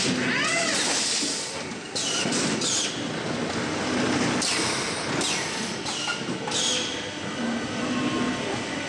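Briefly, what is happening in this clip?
CPS CL86 case packer and its conveyors running on an onion packing line.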